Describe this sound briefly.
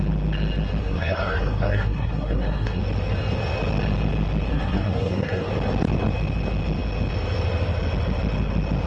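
Norfolk Southern diesel-electric locomotives running at low speed close by, their engines giving a steady deep rumble.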